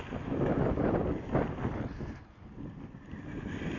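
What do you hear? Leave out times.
A Traxxas E-Revo RC truck's 6S brushless motor whines up and down in pitch as the truck speeds and drifts.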